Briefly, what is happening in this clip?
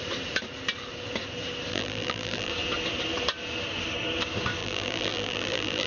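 Metal ladle and spatula clanking and scraping rapidly against a wok while stir-frying wide rice noodles, over the steady hiss of the gas wok burner and food sizzling.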